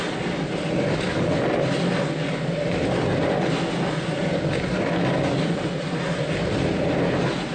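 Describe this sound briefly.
Motorised wooden drawing machine running.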